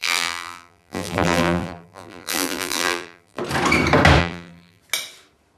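Kitchen handling sounds as a glass jar's screw lid is worked open and a metal spoon is fetched: about five separate scrapes and clatters. The loudest, near the end, ends in a sharp knock.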